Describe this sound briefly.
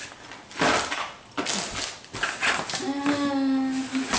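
Cardboard boxes being handled: a couple of sharp knocks of box against carton.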